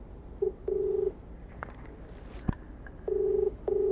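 Ringback tone of an outgoing mobile phone call, heard through the phone's speaker: a low buzzing tone in double rings, two short bursts with a brief gap, then a pause of about two seconds before the next pair.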